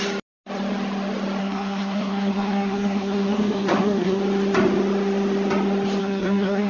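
Steady low machine hum with a few light metallic clicks as a sheet-metal oil pan is fitted against a six-cylinder diesel engine block. The sound cuts out briefly about half a second in.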